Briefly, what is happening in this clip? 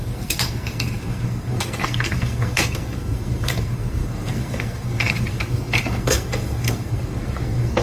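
Scattered, irregular light plastic clicks and taps as the hard plastic parts of an Adventure Force Desperado foam dart blaster are handled and fitted into its shell during reassembly.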